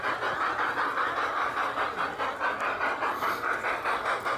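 G-scale model steam locomotive chuffing steadily, about five chuffs a second.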